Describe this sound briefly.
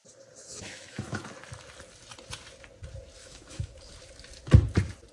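Scattered short, soft noises of hands working pizza dough on a worktop: the dough pulled and torn apart, with the odd sharp knock, over a faint steady hum.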